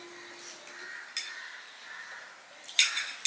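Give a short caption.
Steel spoon clinking against stainless-steel plates.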